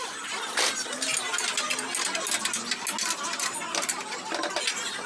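Irregular metallic clicks and clinks of a spanner working on the bolts of an air compressor's cylinder as they are tightened.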